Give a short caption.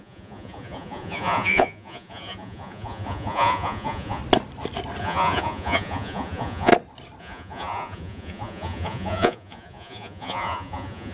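Heavy cleaver chopping a snakehead fish into steaks on a wooden chopping board.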